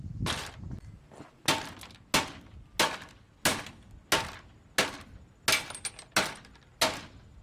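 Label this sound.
plastic breaking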